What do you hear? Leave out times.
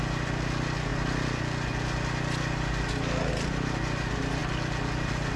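An engine running steadily at an even speed, a constant drone throughout.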